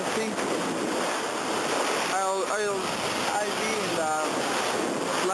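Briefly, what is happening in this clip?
Wind rushing over the microphone during a tandem paraglider flight, a steady loud noise, with brief voice-like calls now and then.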